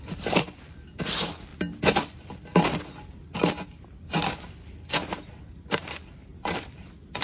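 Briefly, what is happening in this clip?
A hand tool striking repeatedly in a steady chopping rhythm.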